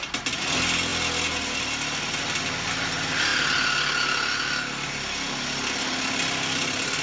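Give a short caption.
Reciprocating saw cutting through a galvanized steel square-tube trailer tongue.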